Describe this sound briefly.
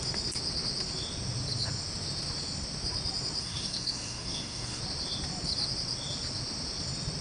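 Forest insects chirring steadily in a high, fast-pulsing drone.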